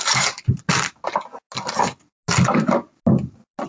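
A cardboard trading-card hobby box opened and its foil-wrapped packs pulled out and set down in stacks: a run of short tearing and crinkling rustles with brief gaps between them.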